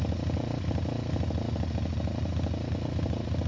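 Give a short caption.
WPB Beast 190 pit bike's 190cc four-stroke single-cylinder engine running just after its first-ever cold start.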